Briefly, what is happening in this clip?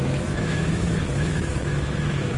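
Supercharged V-drive boat engine running at speed, with wind and water rushing past.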